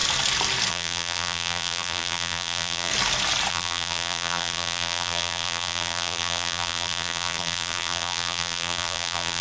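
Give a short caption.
Bathtub faucet running, a steady, unbroken stream of water pouring out.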